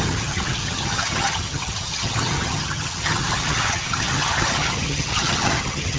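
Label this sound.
wind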